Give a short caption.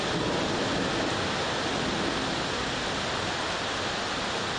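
Heavy storm rain falling in a steady, even hiss.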